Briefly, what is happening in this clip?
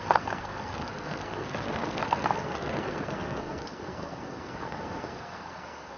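Mazda RX-7 (FD3S) moving slowly, heard through a roof-mounted camera: a steady rush of wind and tyre noise over a faint engine hum, with a few light ticks.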